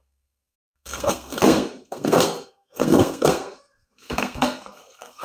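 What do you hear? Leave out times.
Plastic stretch wrap and tape on a cardboard box being slit with a box cutter and pulled away.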